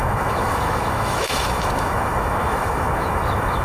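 A six-iron striking a golf ball: one sharp, crisp click about one and a half seconds in, over steady wind rumble on the microphone.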